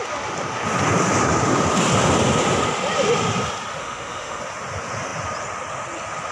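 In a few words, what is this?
waves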